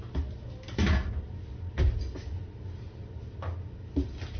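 Bottles and soap dispensers being picked up and set down on a bathroom sink counter: about five hard clunks, the loudest a little over half a second in and near the end.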